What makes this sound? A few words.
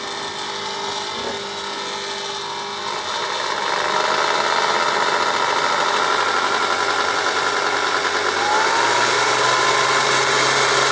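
blender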